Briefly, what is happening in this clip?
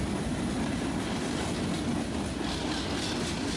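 Empty centerbeam flatcars of a freight train rolling past.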